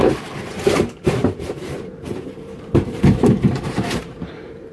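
Cardboard boxes being handled: a string of light knocks, taps and rustles that stops about three and a half seconds in.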